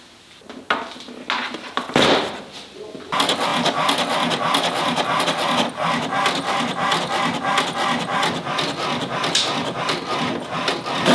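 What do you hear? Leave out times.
A drafting machine's arm sliding on the drafting table, and a few sharp clicks.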